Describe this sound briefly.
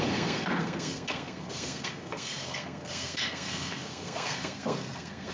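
BMX bikes rolling into a semi trailer and along its hollow wooden floor.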